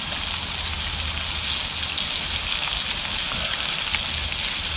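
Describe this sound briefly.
Potatoes frying in a cast iron skillet over a wood-burning twig stove.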